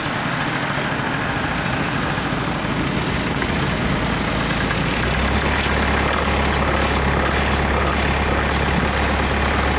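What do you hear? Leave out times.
Road traffic engines idling at a closed level crossing.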